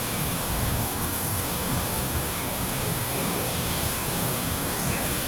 Morasko nature reserve, path towards water tanks - meadow ambience
Poznan, Poland